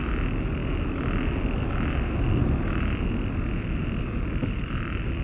Shenglian Rd, Baoshan Qu, Shanghai Shi, China - Frogs in industrial area
Frogs in a small stream are singing, discontinuously. Busy traffic in the back. Distant heavy construction work with alarm sounds
Des grenouilles dans un ruisseau chantent, sans interruption. Bruit de trafic derrirère l’enregistreur. Bruit de chantier lointain, et son d’alarme